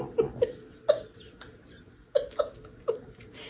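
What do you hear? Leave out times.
Soft, breathy giggling.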